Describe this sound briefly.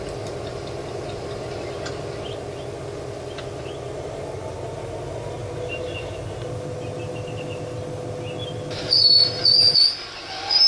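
Diesel locomotive engine sound running steadily.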